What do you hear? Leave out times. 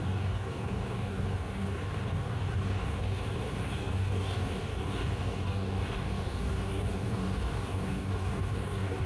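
Outboard motor of a small center-console boat running at low speed with a steady low hum.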